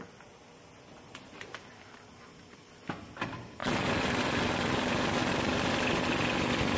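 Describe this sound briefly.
Pneumatic impact wrench hammering on the lower ball joint nut of a pickup's front steering knuckle.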